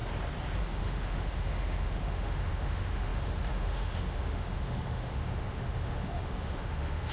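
Steady low road and engine rumble heard from inside a moving vehicle's cabin, with a short hiss lasting under a second about seven seconds in.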